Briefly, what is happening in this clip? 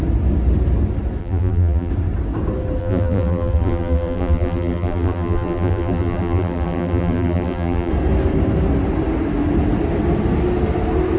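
Keikyu 600 series electric train running, heard from inside the car. Its Toyo GTO-VVVF inverter and traction motors give a whine that climbs slowly in pitch as the train gathers speed, over a steady low rumble of wheels on rail.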